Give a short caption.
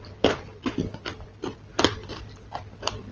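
Close-miked biting and chewing of dry, crumbly reddish-brown chunks: many sharp crunches in quick succession.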